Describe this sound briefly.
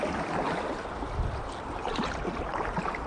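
Kayak paddle strokes splashing in river water, with water washing along the hull.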